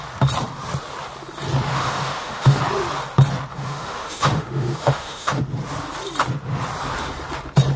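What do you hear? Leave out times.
Mixed pigeon grain being turned and poured with a scoop in a plastic tub, so the powder supplement coats the oiled seed. The seeds rustle and patter as they fall, with repeated sharp knocks of the scoop against the tub.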